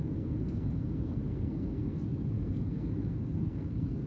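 Steady low rumble of engine and airflow noise inside a Boeing 737-800 cabin during the landing approach, with the flaps extended.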